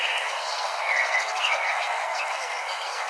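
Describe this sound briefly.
Outdoor ambience.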